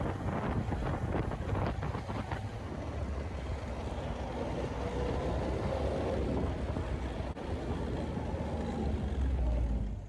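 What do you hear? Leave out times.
Snowmobile engine running at speed across open snow, with wind buffeting the microphone.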